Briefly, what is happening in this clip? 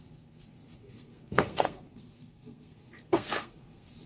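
Hands mixing shredded cut tobacco in a plastic basin: a handful of short, irregular rustles as the leaf is lifted, turned and dropped back into the tub.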